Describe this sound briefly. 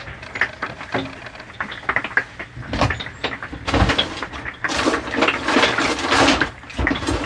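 A metal spoon scraping and clinking against a metal baking pan while stirring a thick chicken and sour cream filling.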